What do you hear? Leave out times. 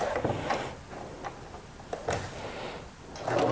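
Bernina sewing machine stitching in short bursts, tacking down the sides of a label.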